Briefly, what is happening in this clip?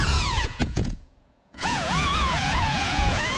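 GEPRC CineLog 35 6S quadcopter's brushless motors and ducted props whining, the pitch sweeping up and down quickly with the throttle.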